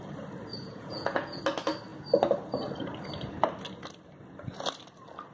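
Spoon knocking and scraping against a non-stick pan as cooked chicken pieces are scooped out and dropped into a pot of gravy: a string of sharp, uneven taps and clinks.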